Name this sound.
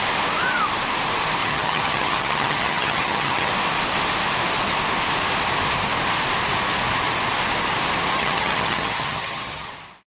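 water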